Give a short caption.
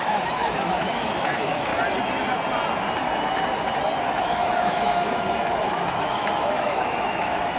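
Large stadium concert crowd cheering and talking over one another, with scattered hand claps.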